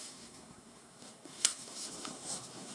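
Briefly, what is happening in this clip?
Sheet of 80 g/m² office paper rustling and crinkling faintly as it is folded and creased by hand.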